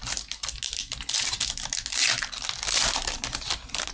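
Foil wrapper of a Topps Museum Collection baseball card pack crinkling as it is torn open and the cards are pulled out. It is a dense run of crackles that starts abruptly, is loudest about two and three seconds in, and stops right at the end.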